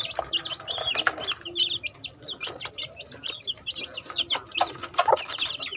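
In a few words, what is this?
chicks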